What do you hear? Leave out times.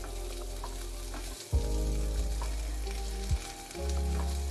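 Small onions (shallots) sizzling and frying in hot oil with chana dal and urad dal in a metal kadai, stirred now and then with a wooden spatula that scrapes and knocks against the pan.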